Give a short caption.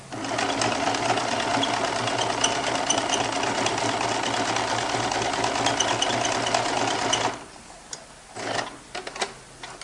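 Domestic electric sewing machine stitching a buttonhole.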